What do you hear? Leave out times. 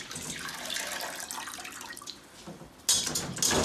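Soaked glutinous rice lifted by hand out of a stainless steel bowl of water and dropped into a cloth-lined steamer basket: water sloshing and dripping, with a few sharp knocks of the metal bowl.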